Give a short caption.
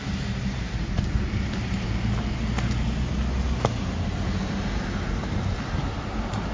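Steady road traffic noise from a nearby street, a low even rumble of passing and idling cars, with a few faint clicks.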